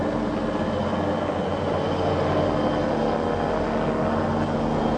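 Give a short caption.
A helicopter flying off over the river: a steady engine drone with a faint high turbine whine over a rushing haze.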